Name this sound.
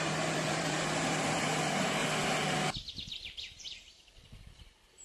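noise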